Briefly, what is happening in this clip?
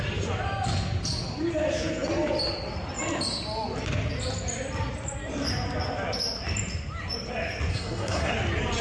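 Basketball being dribbled and bounced on a hardwood gym floor during play, with players' indistinct voices, all echoing in the large hall.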